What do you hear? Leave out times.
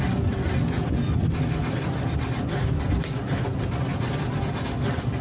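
Stainless-steel two-tin cocktail shaker shaken hard, a steady metallic rattle of its contents against the tins.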